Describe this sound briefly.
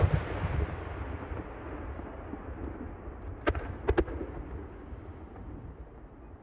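Aerial firework shells bursting.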